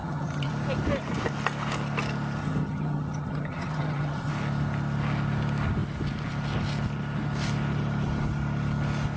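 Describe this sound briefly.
A steady low motor hum runs throughout, with faint voices. Over it come scattered scrapes and knocks as a snow core is slid out of a hand ice-corer barrel into a metal core tray.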